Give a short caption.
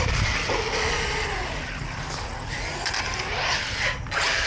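Traxxas Sledge RC monster truck being driven hard on concrete: its brushless electric motor whines up and down with the throttle over the noise of its tyres.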